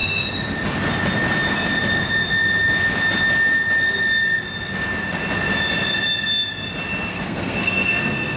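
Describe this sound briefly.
A freight train of flatcars loaded with long welded rail rolls past, its wheels running loudly on the rails.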